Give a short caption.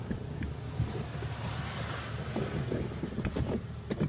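Scattered knocks and clunks of handling on a truck over a steady low engine drone.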